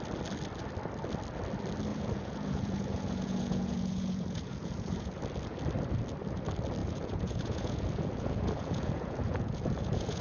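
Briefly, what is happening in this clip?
Wind rushing over the microphone and bicycle tyres rolling on asphalt during a fast downhill ride.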